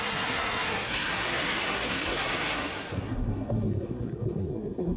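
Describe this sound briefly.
Heavy surf.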